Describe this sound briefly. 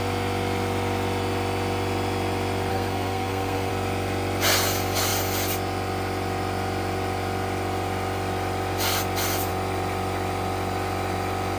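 Compressed-air blow gun fired in short hissing blasts, blowing dust out of drilled holes.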